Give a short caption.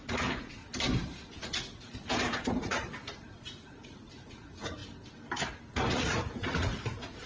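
Irregular knocks, taps and scrabbling as a cat clings to an open cupboard door above a microwave, its claws and body bumping the wooden cabinet and the microwave.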